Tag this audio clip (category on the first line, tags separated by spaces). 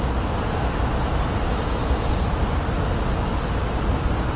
Soundscapes > Nature
alice-holt-forest natural-soundscape field-recording nature raspberry-pi soundscape phenological-recording meadow